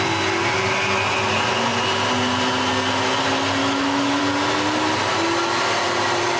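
A table-mounted router and its dust extraction running steadily with a constant whine, the router set to a low speed. A second motor tone rises slowly in pitch from about one and a half to five and a half seconds in.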